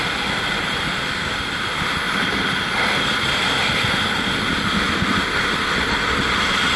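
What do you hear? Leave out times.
Wind and road noise from a car travelling at highway speed, with wind rushing over the microphone.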